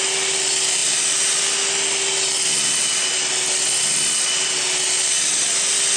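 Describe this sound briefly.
Electric hand mixer running steadily at high speed, its twin beaters whipping cream stiff in a ceramic bowl.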